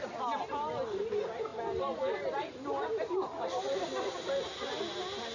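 Overlapping chatter of several people talking at once, with no single clear voice. A steady high hiss joins about three and a half seconds in.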